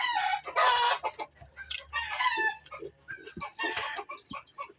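Chickens clucking, with several loud calls, the strongest in the first second and a half.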